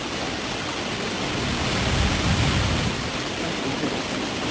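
Heavy rain pouring down in a steady, dense hiss, with a low rumble swelling about two seconds in.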